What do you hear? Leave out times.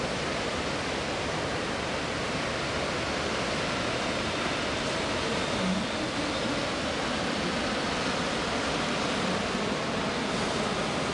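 Steady rushing jet roar from a C-5M Super Galaxy's four General Electric F138 turbofan engines on a slow, low flyby, the aircraft closing in and passing overhead.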